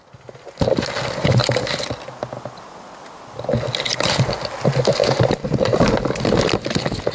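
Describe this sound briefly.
Handling noise of an ICS G33 airsoft electric rifle carried and moved through brush: scrapes, rubbing and knocks.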